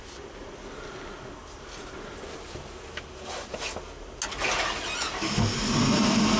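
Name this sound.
gas boiler burner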